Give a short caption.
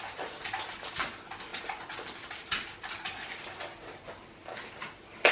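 Hands handling a paper craft and sticky tape: scattered light taps, crinkles and rustles of paper.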